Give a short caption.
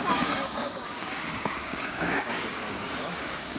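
Hiss and scrape of sliding over packed snow on a groomed slope, swelling and easing with the turns, with wind buffeting the microphone.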